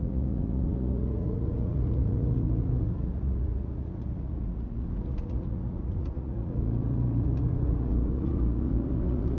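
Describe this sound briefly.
Porsche Cayenne Turbo's twin-turbo V8 heard from inside the cabin, driven hard on a track: it revs up, drops back with each gear change or lift, and climbs again, over and over.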